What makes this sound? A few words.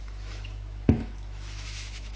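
kitchen utensil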